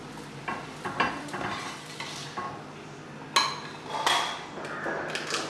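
Steel spatula scraping and tapping against an iron frying pan, with a few sharp metallic clinks; the loudest is about three seconds in.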